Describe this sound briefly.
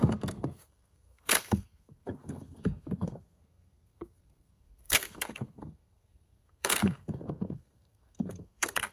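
Irregular knocks and clatters of PVC pipe pieces and plastic parts being lifted out of a plastic storage tub and set down.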